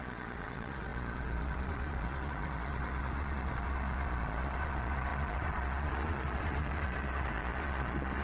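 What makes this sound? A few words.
tractor engine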